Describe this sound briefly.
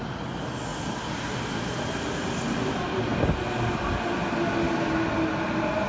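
Osaka Metro Chuo Line subway train arriving at an underground platform.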